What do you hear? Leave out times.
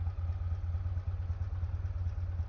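A 1967 BMW R69S's air-cooled flat-twin engine idling steadily after a warm start.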